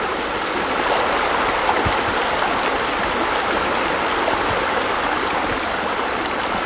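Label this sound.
running water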